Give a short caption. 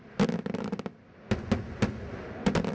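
Daytime fireworks.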